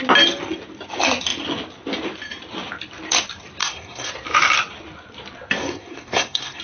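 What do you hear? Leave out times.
Irregular clinks of stainless-steel plates and bowls, mixed with the crisp cracking of pani puri shells being broken open by hand and eating sounds.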